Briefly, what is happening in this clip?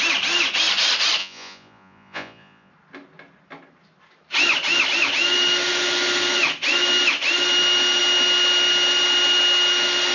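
Cordless drill running at a steady whine in several runs.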